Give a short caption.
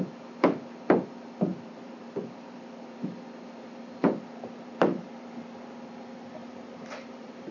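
Squeegee working wet paint protection film on a car hood: a string of short knocks and taps at uneven intervals, about twenty of them.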